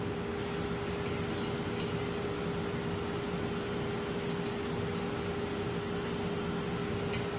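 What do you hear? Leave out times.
Steady mechanical hum with one constant mid-pitched tone. Over it come a few light metal clicks.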